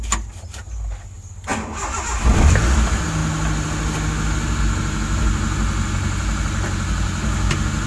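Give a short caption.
An old car's engine is cranked on the starter in several uneven tries.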